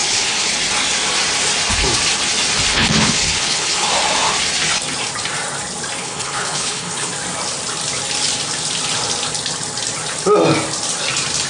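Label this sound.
shower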